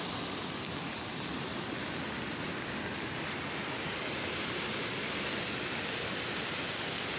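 Muddy floodwater rushing in a fast torrent: a steady, loud rush of water with no breaks.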